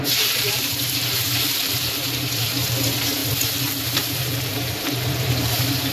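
Chopped onions sizzling in hot oil in a wok, the sizzle starting suddenly just after the start as they go in, and going on steadily while they are stirred with a spatula. A steady low hum sits underneath.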